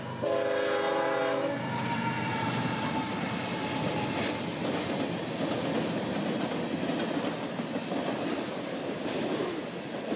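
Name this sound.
freight train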